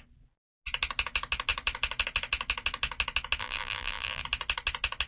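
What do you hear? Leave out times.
Mechanical keyboard with Flaming Skull Ice Blue tactile switches, in a Redragon Draconic K530 Pro modded with a silicone pour and PE foam, being typed on fast: dense runs of key clacks.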